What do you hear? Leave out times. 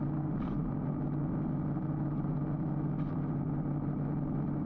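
Motorcycle engine running at a steady cruise, a constant drone that holds one pitch throughout, with road noise.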